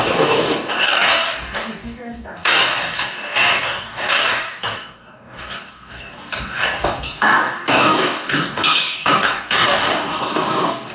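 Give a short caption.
Toddler banging stainless steel saucepans and lids together: irregular metallic clanging and clattering, each strike ringing briefly.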